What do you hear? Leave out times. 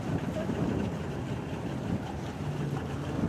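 Steady low rumble of wind on the microphone and water churning alongside an open swan boat, with faint voices in the background.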